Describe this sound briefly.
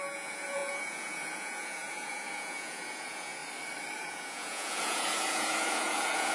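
An air sled's powerful blower switching on with a click and running as a steady rushing whine, pushing air through the perforated neoprene lifting beams to lift a heavy unit.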